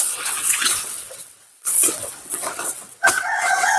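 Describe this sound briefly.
Rustling and crunching of leaves and brush as undergrowth is cut back with a blade.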